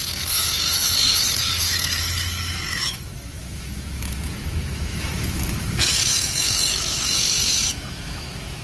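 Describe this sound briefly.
Stick (shielded metal arc) welding on a steel truck chassis rail.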